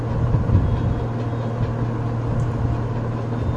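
Steady low hum over a constant wash of background noise, with no distinct sounds; the crochet work itself is not heard.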